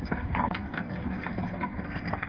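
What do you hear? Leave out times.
Underwater clicking, crackling and scraping of Dungeness crabs clambering over a wire crab ring and its bait box, heard through a GoPro camera's waterproof housing.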